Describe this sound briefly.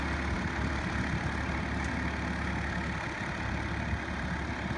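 TAFE 45 DI tractor's diesel engine running steadily as the tractor pulls away, growing slowly fainter.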